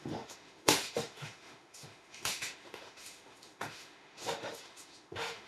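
Scissors and hands working packing tape on a cardboard box: a string of short, irregular rasping rips and scrapes, the loudest about half a second in.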